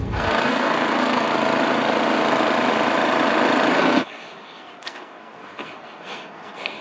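Ariens snowblower engine running as it clears snow, loud and steady for about four seconds before cutting off abruptly. Before it comes a brief low rumble, and after it quieter, scattered scrapes of a snow shovel.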